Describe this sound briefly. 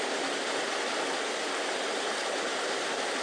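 Flooded river rushing steadily: a constant, even wash of fast-running water.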